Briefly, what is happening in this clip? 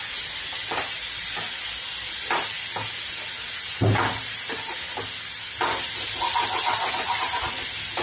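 Chopped green beans sizzling in hot oil in a steel kadai while a metal spoon stirs them. The spoon scrapes and knocks against the pan at irregular moments over a steady hiss.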